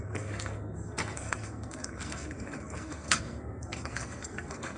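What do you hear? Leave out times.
Scattered sharp clicks and knocks over a steady low background murmur.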